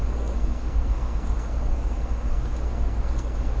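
A few faint computer mouse clicks, scattered and irregular, as a slider is set with the mouse. Under them runs a steady low hum.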